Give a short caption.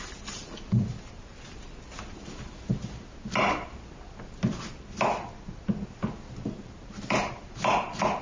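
Kitchen knife chopping banana slices on a wooden cutting board.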